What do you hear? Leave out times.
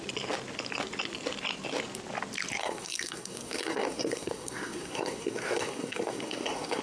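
Close-miked eating sounds of a person biting and chewing chicken feet and rice with crispy catfish chili paste: wet chewing broken by frequent sharp crunches and clicks.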